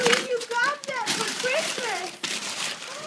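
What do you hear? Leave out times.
Young children's high-pitched voices, excited chatter and calls without clear words. Between them come stretches of rustling and crinkling as a toy is handled in its box and packaging.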